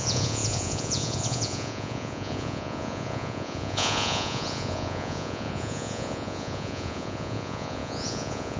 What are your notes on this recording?
APS PARA CAPTAÇÃO E EDIÇÃO DE AUDIO. PODEMOS ESCUTAR ARVORES, VENTOS, CARROS, PASSAROS E AVIÕES.